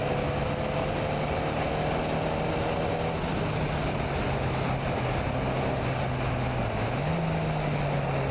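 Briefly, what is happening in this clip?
Formula Vee race car's air-cooled Volkswagen flat-four engine running hard under the driver, heard onboard with steady wind rush.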